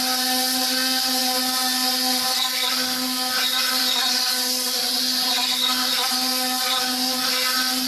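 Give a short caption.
Air-powered cleaning gun with a spinning brush head scrubbing an alloy wheel. It gives a steady pitched hum under a strong hiss of air and spray.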